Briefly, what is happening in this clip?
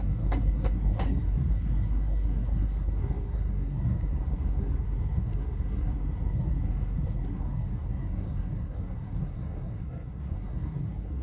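Scania 113 truck's diesel engine and tyres rumbling steadily, heard from inside the cab as it drives and slows.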